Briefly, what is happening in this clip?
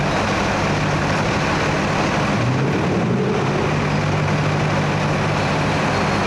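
Car engines in city traffic.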